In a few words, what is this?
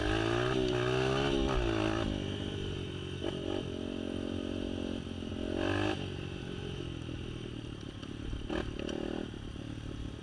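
motorcycle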